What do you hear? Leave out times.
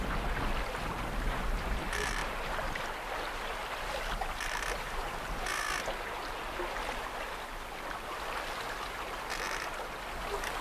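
Water rushing along the hull of a small yacht sailing without its engine, with wind.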